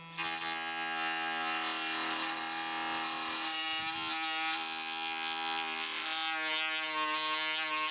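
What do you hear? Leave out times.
A few light knocks.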